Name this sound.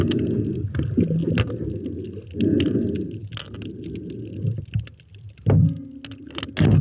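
underwater water movement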